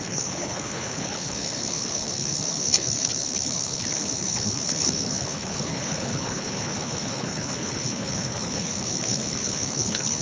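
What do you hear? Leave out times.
Steady high-pitched drone of a chorus of insects, over a steady rushing background noise.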